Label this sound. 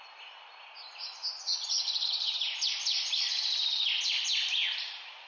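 bird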